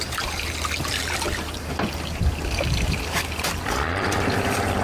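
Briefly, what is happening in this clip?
Hooked piau splashing at the water's surface beside an aluminium boat as it is pulled out, with a few sharp knocks.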